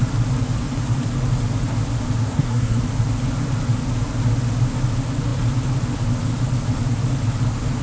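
A steady low hum with a light hiss above it, unchanging throughout: room background noise with no speech.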